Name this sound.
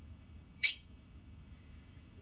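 parrot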